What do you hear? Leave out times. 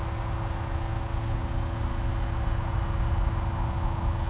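Wind rumbling on an outdoor microphone, with a faint steady hum underneath.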